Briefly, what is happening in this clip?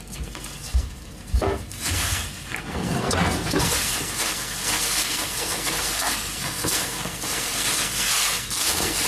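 Kitchen work sounds: a few sharp knocks and clatters of pots or utensils over an uneven hiss.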